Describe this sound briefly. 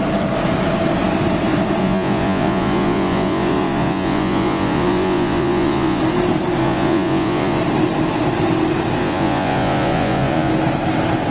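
Elgin Whirlwind MV vacuum street sweeper on a 2006 Sterling truck running, making a steady loud mechanical drone with a held whine from its diesel engines and vacuum fan.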